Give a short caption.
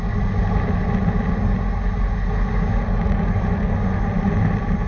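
Loud, steady wind rushing over the microphone of a camera riding on a racing bicycle in a pack, mixed with road and tyre noise.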